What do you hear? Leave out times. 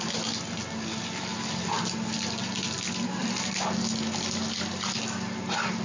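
Water spraying from a garden hose, broken by many short irregular splashes and snaps as a dog bites at the jet.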